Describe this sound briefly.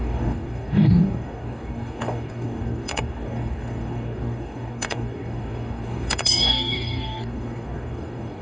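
Steel timing gears and the engine's gear housing clicking and clinking as a timing gear is fitted by hand, over a steady low hum.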